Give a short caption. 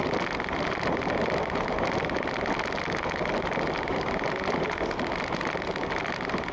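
A vehicle driving slowly over a rough dirt and stony track, heard from a dashcam inside it: a steady running noise with a dense crackle of small knocks and rattles from the tyres and body on the uneven ground.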